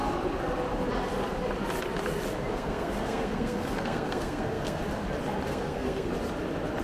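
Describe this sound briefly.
Shopping-mall crowd noise in a large indoor concourse: a steady wash of background chatter from passing shoppers over a constant low hum.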